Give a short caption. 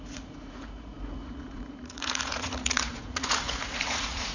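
Irregular spells of crinkling and rustling from something being handled, over a steady low hum.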